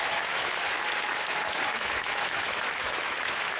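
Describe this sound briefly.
Audience applauding.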